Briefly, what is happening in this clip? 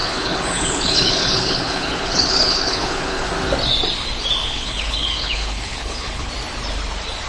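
Small birds chirping on and off over steady background noise.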